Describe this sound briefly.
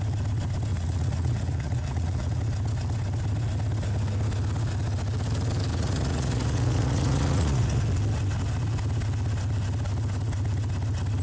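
Harley-Davidson Sportster Seventy-Two's air-cooled 1200 cc V-twin running loud through its pipes while being ridden.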